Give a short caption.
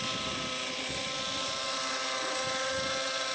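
Radio-controlled model helicopter hovering, its motor and rotor giving a steady high-pitched whine with several even overtones.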